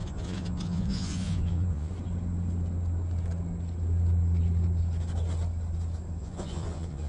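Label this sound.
vehicle engine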